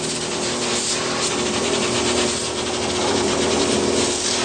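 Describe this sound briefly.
Electric backpack sprayer's pump running with a steady hum while its wand jets cleaning water into a panel radiator's fins, making a continuous hiss of spray.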